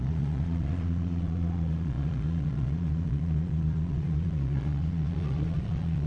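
A drift car's engine revs up and down as it slides around the lot, heard further off over a loud, steady low engine drone close by.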